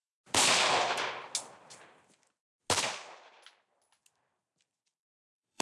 Handgun Clip Magazine Shot
magazine, bullet, handgun, pistol, rifle, shooting